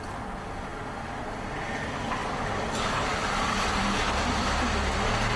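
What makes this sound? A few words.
background noise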